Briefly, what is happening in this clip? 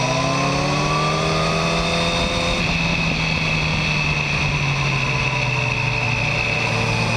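Yamaha R1 sport bike's inline-four engine under way.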